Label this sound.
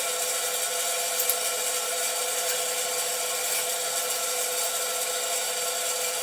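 machine hum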